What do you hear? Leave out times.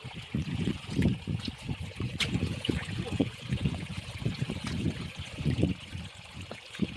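Shallow muddy water trickling steadily through a small channel, with hands splashing and squelching in the wet mud.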